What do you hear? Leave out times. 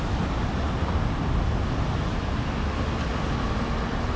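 Steady road-traffic noise: an even low rumble and hiss with no single sound standing out.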